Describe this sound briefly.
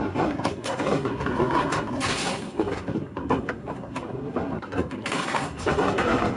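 Vintage AMF 82-30 bowling pinsetter running through its set cycle: a steady motor hum under repeated metallic clanks and rattles from the setting deck, with bowling pins clattering.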